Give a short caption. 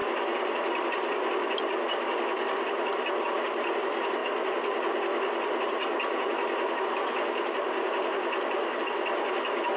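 Steady hiss-like background noise with faint, scattered small clicks.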